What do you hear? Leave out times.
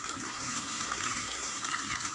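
Water being poured in a steady stream into simmering masala gravy in a pan, to thin the gravy to the wanted thickness.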